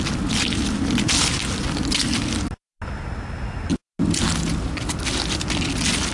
via Ovido, Parabiago, Passeggiata autunnale in via Ovidio
passeggiata autunnale via Ovidio (dicembre 2007)
Parabiago Milan, Italy, 15 December 2007, ~16:00